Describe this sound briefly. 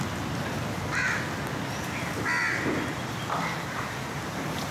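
Crows cawing: about seven short caws in scattered pairs.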